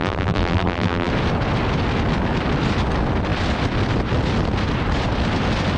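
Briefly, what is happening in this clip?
Steady wind noise buffeting the microphone on a motorcycle riding at speed, with the rush of the bike and road underneath.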